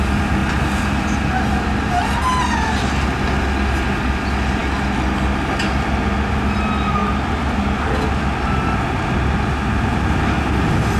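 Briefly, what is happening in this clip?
Excavator diesel engine running steadily under hydraulic load with a low hum throughout.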